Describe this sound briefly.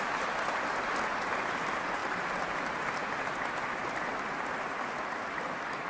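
Audience applauding.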